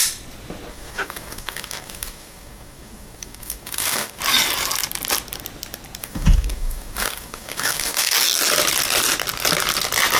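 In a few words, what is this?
shrink-wrap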